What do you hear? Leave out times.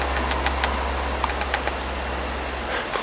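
Red-breasted sapsucker pecking at tree bark.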